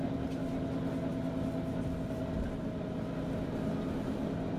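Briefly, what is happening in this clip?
Volvo B9TL double-decker bus heard from inside, on the move: its diesel engine and drivetrain hum steadily, with a slight cooling-fan whine.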